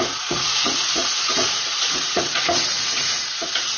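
Sliced onions sizzling in oil in an aluminium pan, stirred with a plastic slotted spatula that scrapes and taps against the pan about two or three times a second. The sizzle grows louder about half a second in.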